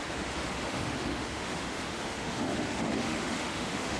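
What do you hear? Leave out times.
Steady rushing of wind and water.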